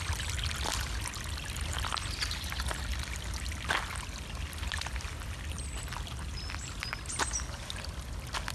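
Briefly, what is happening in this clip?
Shallow spring water trickling steadily over a dirt path, with irregular sharp clicks scattered through it.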